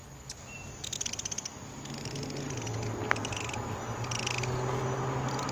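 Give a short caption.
Hummingbirds at a nectar feeder: a steady low hum of wingbeats that grows louder, broken by several short bursts of rapid, high chittering calls.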